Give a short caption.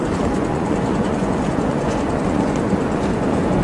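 Low steady outdoor rumble, slowly growing louder.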